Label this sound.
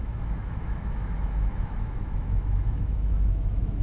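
rumble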